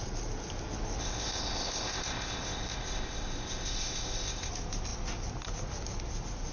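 Pen and crayon scratching on paper in many quick small strokes, with one sharp tap about five and a half seconds in, over a low steady hum.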